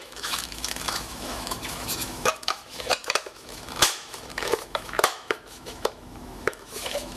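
Hard plastic cheek-rest cover on a Tokyo Marui FA-MAS airsoft rifle being handled to swap it between sides: an irregular run of sharp plastic clicks and knocks with scraping in between, loudest about three and a half and five seconds in.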